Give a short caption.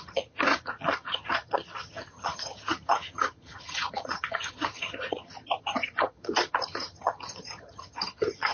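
Close-miked eating: chewing and crunching food by mouth, with dense runs of wet mouth clicks and several louder crunchy bites.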